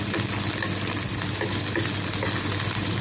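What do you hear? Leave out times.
Chopped avarakkai (flat beans) sizzling steadily as they sauté in oil in a pan, stirred with a wooden spatula that taps and scrapes against the pan every so often.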